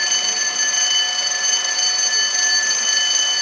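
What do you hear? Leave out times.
Electric warning bell ringing continuously at an unchanging pitch.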